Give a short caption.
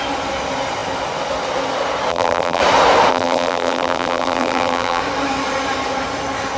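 Wheels of a long intermodal container freight train's flat wagons running past at speed: a continuous rumble that swells and eases as wagons go by.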